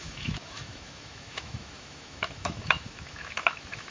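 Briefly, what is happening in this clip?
Scattered light clicks, taps and leaf rustles as food and utensils are handled and set down on a bed of fresh leaves.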